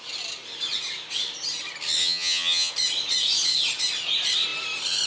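Caged parrots squawking and screeching, a constant run of short, harsh, high calls overlapping one another.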